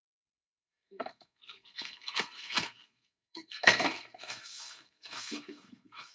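Kitchen items being moved and set down on a counter: clinks, knocks and rustling that start about half a second in, with one sharp knock about three and a half seconds in.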